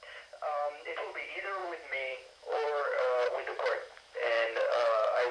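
Only speech: a person talking over a telephone line, the voice thin and narrow-band, with brief pauses between phrases.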